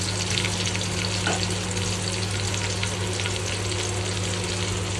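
Tomato and garlic masala with red chilli powder sizzling in ghee in a pan as it is stirred, a steady frying hiss.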